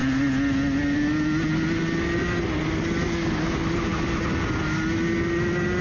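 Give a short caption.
Rotax Junior Max Evo 125cc two-stroke kart engine at racing speed. Its pitch climbs steadily along each straight and falls sharply several times as the driver lifts and brakes for corners.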